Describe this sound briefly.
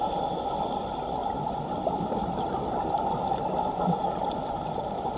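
Underwater rush of water from a strong current over the camera.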